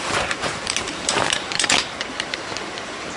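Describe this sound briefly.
Small hard objects being handled.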